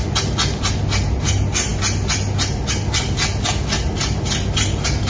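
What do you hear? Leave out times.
Charred skin being scraped and rubbed off a fire-blackened pork trotter by hand at a steel sink.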